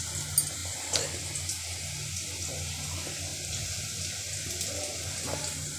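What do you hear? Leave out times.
Sliced onions frying in oil in a steel kadhai, being browned: a steady sizzle with a few sharp pops.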